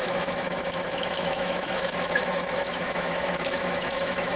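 Kitchen faucet running a steady thin stream of water over hands and a hard-boiled egg into a stainless steel sink, as the egg is peeled under cold running water.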